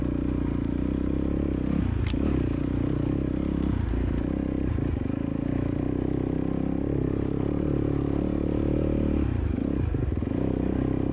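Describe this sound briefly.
Off-road dirt bike engine running under load on single-track, the engine note rising and falling as the throttle is opened and rolled off, with several brief drops in between.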